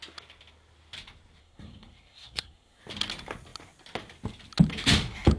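Handling noise from a handheld camera being fumbled and swung about: scattered rustles, clicks and knocks, with a run of heavier thumps about four and a half seconds in.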